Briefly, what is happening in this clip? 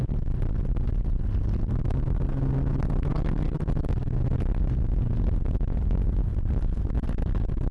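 VAZ 2114's four-cylinder engine running hard on a rough dirt track, heard from inside the cabin, its note rising and falling with the throttle over a heavy rumble from the tyres and suspension.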